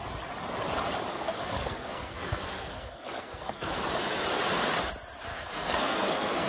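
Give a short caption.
Ocean surf washing up a sandy beach, a steady rush of breaking waves that swells and eases.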